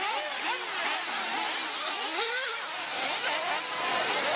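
Several 1/8-scale nitro RC buggy engines (small two-stroke glow engines) revving up and down. Many overlapping whines rise and fall in pitch as the buggies accelerate and lift off through the corners.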